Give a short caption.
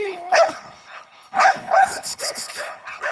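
A dog barking repeatedly in short, sharp barks, some coming in quick pairs.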